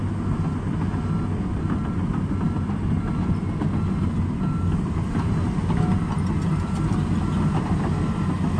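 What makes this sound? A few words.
bulldozer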